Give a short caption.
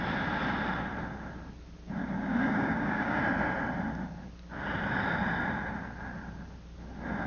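A person breathing slowly.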